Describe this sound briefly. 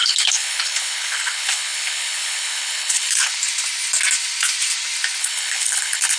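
Scattered light taps and clicks as glued plywood pads are pressed into place on a plywood gun vise and a bar clamp is fitted over them.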